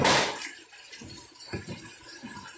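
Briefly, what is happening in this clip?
Cooking noises at a stovetop pan of fresh spinach.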